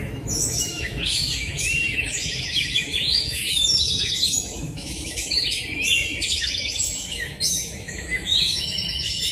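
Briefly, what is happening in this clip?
Several songbirds singing at once in a dense morning chorus, with many chirps and trills overlapping without a break. A faint steady low rumble lies underneath.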